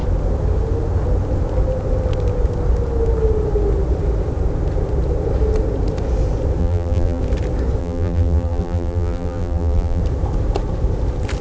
Spree, Plänterwald, Berlin - ice cracks, river side ambience
Plänterwald, Berlin, river Spree, cracking ice, cold winter Sunday afternoon
(Sony PCM D50, DPA4060)
Berlin, Germany, January 2014